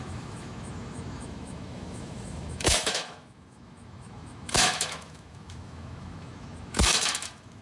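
Three shots from a metal BB gun, about two seconds apart, each followed by a brief clatter as it hits small glass bottles of nail polish.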